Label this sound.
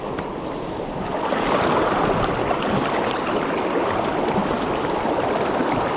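river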